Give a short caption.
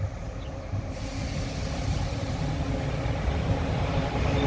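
Electric-hauled freight train approaching on the rails, its rumble growing steadily louder.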